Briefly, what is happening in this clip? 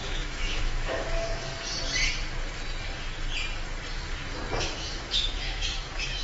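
Small birds chirping in short, scattered calls throughout.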